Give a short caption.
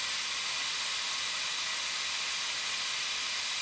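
Steam locomotive 3801, a C38-class Pacific, hissing loudly and steadily as steam escapes low at its front end while it passes.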